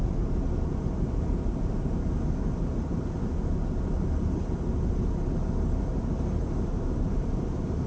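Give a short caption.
A boat under way: the steady drone of its engine mixed with water rushing along the hull.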